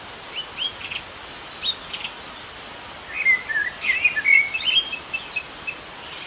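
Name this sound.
bird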